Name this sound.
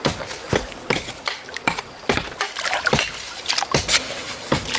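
hoe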